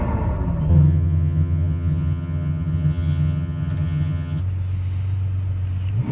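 Ferrari engine starting: a loud flare of revs that falls over about a second and a half to a steady idle. Near the end it is blipped once, the revs rising and dropping back.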